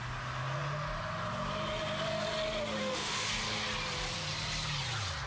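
Pickup truck doing a burnout: the engine revs up and holds high while the rear tyres spin on the pavement with a loud, harsh skidding hiss. The hiss grows stronger about two and a half seconds in. The revs then fall and the sound cuts off suddenly near the end.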